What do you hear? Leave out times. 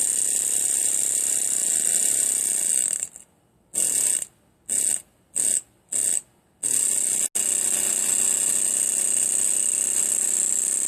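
Miniature three-cylinder brass steam engine running fast on compressed air: a steady high hiss over a hum.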